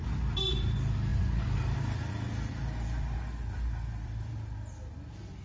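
Low rumble of a motor vehicle going past, fading steadily away, with one brief high sound under half a second in.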